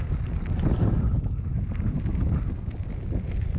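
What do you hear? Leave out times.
Wind buffeting the microphone of a GoPro on a moving recumbent trike, over the rumble and scattered small clicks of tyres rolling on a dirt trail.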